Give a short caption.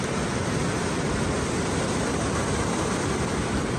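Ocean surf washing in over a flat sandy beach, a steady rush of noise.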